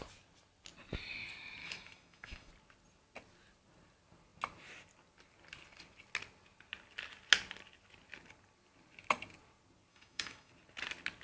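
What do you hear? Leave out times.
A dog chewing and eating pieces of chicken from a plate, with irregular clicks and crunches of its jaws and teeth, some sharper than others.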